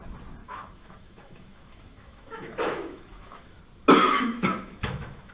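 A person coughing, a sharp cough about three and a half seconds in with a smaller one just after.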